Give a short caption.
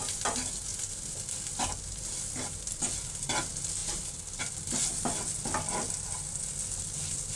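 Spatula scraping and knocking in a nonstick frying pan as mashed boiled potatoes and spices are stirred and mixed in hot oil, with a steady sizzle underneath.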